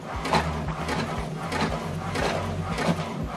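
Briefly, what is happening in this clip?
HP DeskJet 2700-series inkjet printer printing a page: the print-head carriage shuttles back and forth in a steady run of short strokes while the motor hums in stretches, feeding the page out a little at a time.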